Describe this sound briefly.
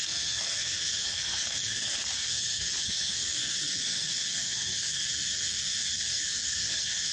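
Steady, high-pitched chorus of insects droning without a break.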